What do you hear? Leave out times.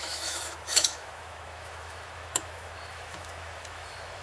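Knight's Armament SR-25 rifle being field-stripped by hand: the upper receiver is hinged open and the chrome bolt carrier is drawn out of it and laid on a wooden table. It comes as a series of metallic clicks and scrapes.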